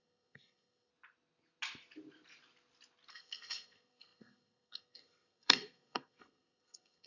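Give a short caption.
Scattered small handling noises, short clicks and brief rustles.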